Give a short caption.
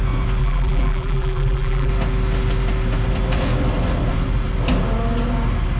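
Diesel engine of a fork-equipped loader running steadily while it sets a car body into a car crusher and backs away.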